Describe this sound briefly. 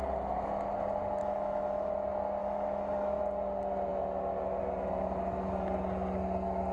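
UAZ-469 off-roader's engine revved up and down over and over while the vehicle is bogged in deep mud.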